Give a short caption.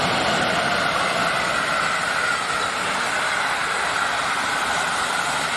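Electric locomotive and its passenger coaches passing close at speed.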